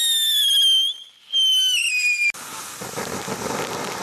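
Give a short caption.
Cat Mobile novelty ground firework burning: a hiss.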